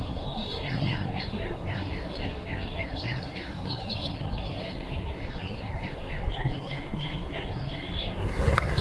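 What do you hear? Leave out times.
A dense chorus of birds chirping.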